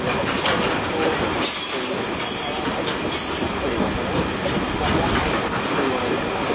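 A train rolling past, with steady rail noise and three short high-pitched wheel squeals between about two and four seconds in.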